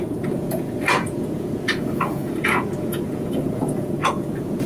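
A handful of small plastic clicks and taps as fingers handle a Lexmark printer's pick roller, working the rubber pick tires off their hub; the sharpest click comes about a second in.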